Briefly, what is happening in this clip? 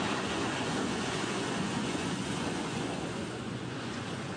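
A large ocean wave breaking over a reef, with steady heavy rushing of whitewater and surf heard from the water's surface.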